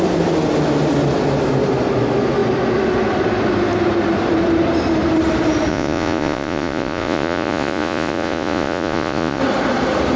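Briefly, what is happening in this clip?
An 81-717/714 'Nomernoy' metro train pulling into the platform and braking to a stop. Its motor whine falls steadily in pitch over a rumble of wheels on rails, with some wheel squeal, and dies away as the train halts.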